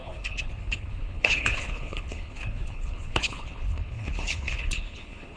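Tennis balls struck by rackets and bouncing on a hard court: a handful of sharp, irregularly spaced knocks, the loudest about one and a half, three and four and a half seconds in.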